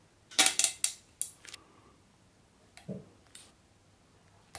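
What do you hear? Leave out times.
Gloved hands handling a braided brake hose and its fittings on a bicycle frame: a scatter of short clicks, taps and rustles.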